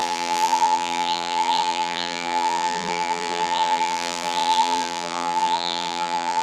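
Outdoor ambience: a steady, slightly wavering insect drone, with scattered short bird chirps over it.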